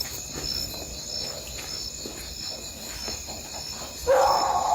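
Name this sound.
cricket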